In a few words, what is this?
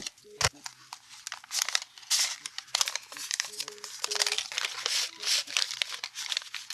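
paper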